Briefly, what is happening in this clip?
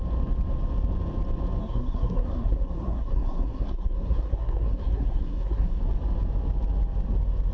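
Car driving on a wet road, heard from inside the cabin.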